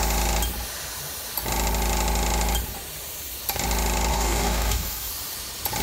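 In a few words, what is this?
airbrush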